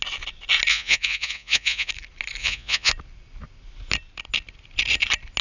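Freshly caught striped bass thrashing while held up by the lip, an irregular run of sharp slaps, clicks and short rustling scrapes, busiest in the first half and again near the end.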